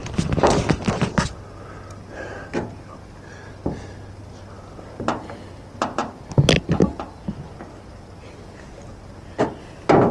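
Handling noise from a cardboard Pringles can being turned and moved by hand: dense rustling and clatter for the first second or so, then scattered light knocks and clicks, the sharpest about two-thirds of the way through.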